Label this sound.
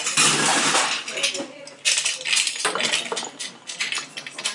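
ice clinking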